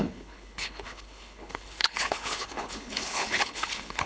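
Handling noise as a plastic bowl of cooked oatmeal is moved and set down on a kitchen counter: a few sharp knocks in the first two seconds, then a couple of seconds of scraping and rustling.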